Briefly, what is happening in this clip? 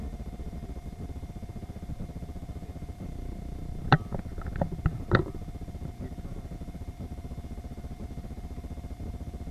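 Supermarket aisle ambience: a steady low hum with faint constant tones.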